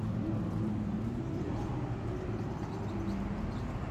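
Busy city street ambience: a steady low rumble of road traffic.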